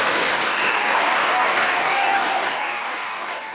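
Crowd clapping, with voices calling out over it, fading out over the last second and a half.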